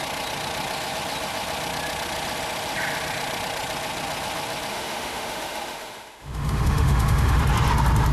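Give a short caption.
A 1963 Datsun Bluebird 1200's engine, reconditioned, idles steadily.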